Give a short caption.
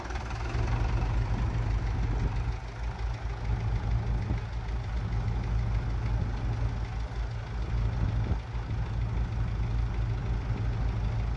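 Long 550 tractor's diesel engine running steadily while the tractor is driven around at low speed.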